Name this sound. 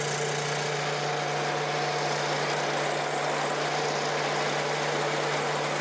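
car engine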